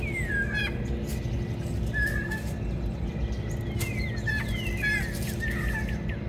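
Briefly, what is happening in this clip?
Small songbirds at a feeder chirping and calling throughout, mostly quick downward-sliding chirps and short clipped notes, several birds overlapping. Under them runs a steady low hum.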